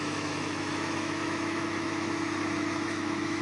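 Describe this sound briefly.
Heavy road-construction machine's diesel engine running steadily, a constant droning hum that grows slightly louder over the stretch.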